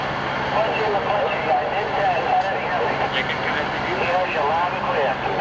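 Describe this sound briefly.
Many voices talking at once, too mixed to make out, over a steady low hum of idling vehicle engines.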